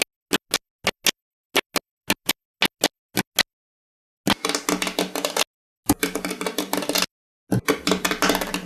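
Small magnetic steel balls snapping together: about sixteen sharp clicks, coming in pairs, then three stretches of rapid clattering and clicking as strips of balls are pressed onto a block of balls.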